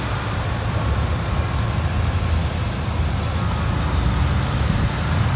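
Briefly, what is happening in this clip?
A vehicle engine idling steadily with a low rumble.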